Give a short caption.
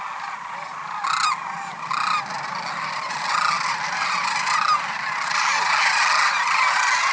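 A large flock of sandhill cranes calling together.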